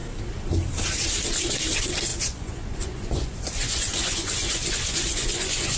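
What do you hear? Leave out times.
Gloved hands rolling pieces of soft yeast dough into balls between the palms: a faint, quick rubbing and rustling of the disposable gloves, in three spells, the last the longest.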